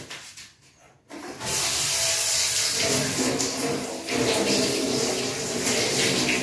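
A few faint knocks, then a kitchen tap turned on about a second in, water running steadily.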